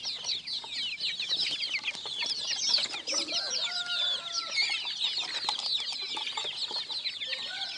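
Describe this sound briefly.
A penned flock of chickens calling, with constant, dense high-pitched peeping and cheeping.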